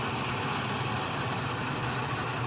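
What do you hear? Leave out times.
Rice harvesting machine running steadily, a constant engine and machinery noise.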